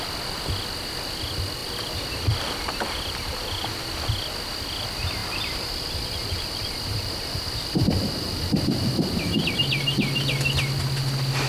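Steady, high-pitched chorus of crickets and other insects. A run of soft knocks and bumps starts about seven and a half seconds in, and a few short falling chirps come near the end.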